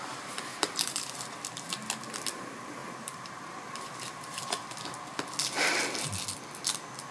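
A cat wrestling a plush toy, biting it and clutching it in its claws: faint, scattered clicks and rustles of teeth and claws on the fabric. They come in two flurries, a second or two in and again just past the middle.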